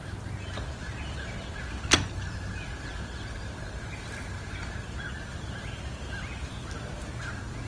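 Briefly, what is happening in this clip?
Homemade plywood wheel with wooden lever arms and small wheels turning slowly, mostly quiet.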